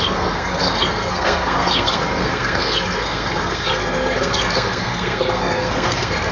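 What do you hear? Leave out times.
Small birds chirping.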